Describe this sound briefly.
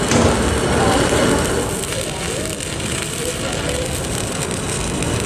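Stick welder's arc crackling and sizzling steadily as weld is laid onto the lip of a steel excavator bucket, building up a new bucket tooth.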